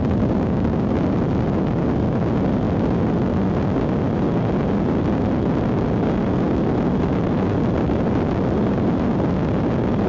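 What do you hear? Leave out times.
Steady rumbling hiss of an ice yacht's runners sliding at speed over black ice, mixed with wind buffeting the microphone.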